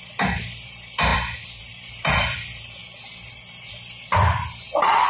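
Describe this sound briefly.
Wooden spatula knocking against a frying pan and bowl while minced chicken filling is stirred: about half a dozen separate clacks, spaced unevenly.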